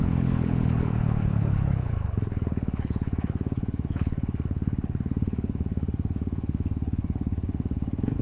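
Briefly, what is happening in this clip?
Yamaha WR155R's single-cylinder engine running under way with a rush of wind noise, its pitch stepping with the gear changes.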